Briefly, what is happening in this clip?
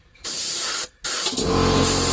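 Airbrush spraying paint in short hisses with brief stops.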